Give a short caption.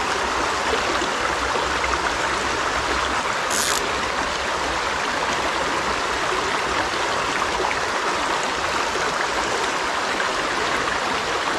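A shallow, rocky brook running over stones in small riffles: a steady rush of water.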